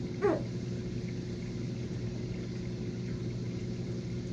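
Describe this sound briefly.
Steady hum of aquarium equipment, several fixed low tones over a faint water hiss.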